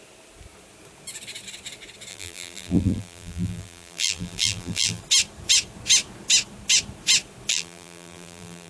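Gunnison's prairie dog giving its alarm call: a run of about ten sharp, high yips, evenly spaced at about two and a half a second, starting about halfway through. Just before the calls, a few low thumps.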